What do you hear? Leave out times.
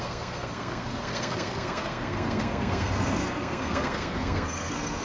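Model electric train running on its track: a steady rolling rumble of wheels on rail with some clicking and wheel squeal.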